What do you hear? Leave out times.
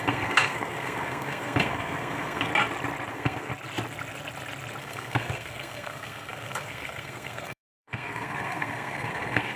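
Sayote and broth simmering in a pan on the stove: a steady bubbling with small pops over a constant hum.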